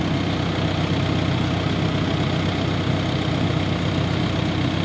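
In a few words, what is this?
backhoe engine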